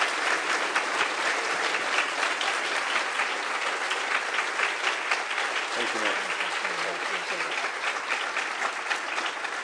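Audience applauding steadily, a dense patter of many hands, with a brief voice over it a little past the middle.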